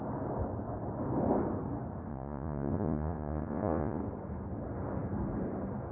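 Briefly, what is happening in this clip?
Jet airliner flying overhead: a steady engine rumble that swells and eases in slow waves.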